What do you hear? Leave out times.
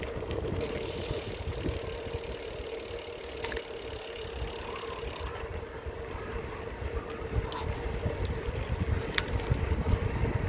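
Wind rumbling on the microphone outdoors, over a steady mid-pitched hum.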